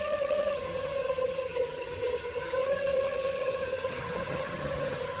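Five-inch FPV freestyle quadcopter's brushless motors and propellers whining steadily, the pitch rising and falling a little as the throttle changes, heard from a camera on the drone. A short low rumble comes about four seconds in.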